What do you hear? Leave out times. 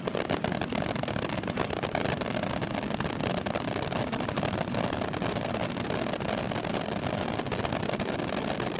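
Fireworks barrage: many aerial shells bursting in rapid, overlapping succession, a continuous dense crackle and rumble of explosions with no pause.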